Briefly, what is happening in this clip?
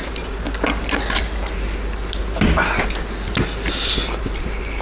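Two people eating biryani with their hands: close-up chewing and mouth noises.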